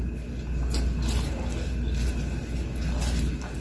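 Sugar syrup boiling in a thick aluminium saucepan, a faint, steady bubbling with small pops, as it cooks toward caramel but is not yet at the point.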